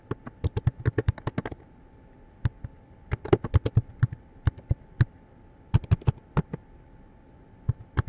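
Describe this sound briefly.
Computer keyboard typing: runs of quick keystrokes broken by short pauses, over a faint steady hum.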